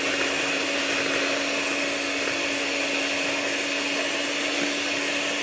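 Prestige electric hand mixer running at a steady speed, its twin beaters whisking eggs and powdered sugar into a fluffy sponge-cake batter. It gives an even motor hum with a higher whine over it.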